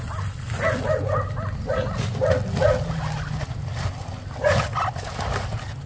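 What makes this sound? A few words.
animal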